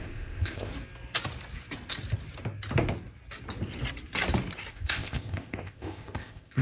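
Footsteps walking at a steady pace across a hard wooden floor, about a step every half to two-thirds of a second.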